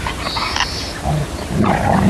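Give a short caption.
Hovawart and English Setter puppy play-fighting: faint dog vocal sounds in irregular short bouts, some short and high-pitched, others lower.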